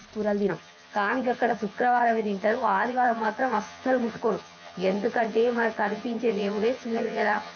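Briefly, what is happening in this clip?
Sliced onions and green chillies sizzling as they fry in oil in a metal pot, stirred with a spatula. A voice talks over it almost throughout and is the loudest sound.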